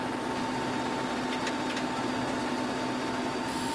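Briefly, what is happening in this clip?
Helicopter engine and rotor noise heard inside the cockpit: a loud, steady drone with a constant hum.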